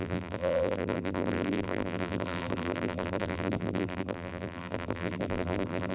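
Aerial fireworks display: a dense, unbroken run of quick bangs and crackles from bursting shells and crackle effects.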